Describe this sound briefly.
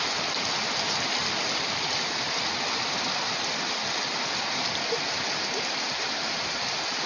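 Floodwater rushing in a steady torrent, with heavy rain.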